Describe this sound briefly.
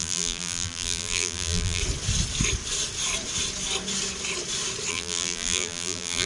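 Hand milking: jets of milk squirting rhythmically into a steel pail.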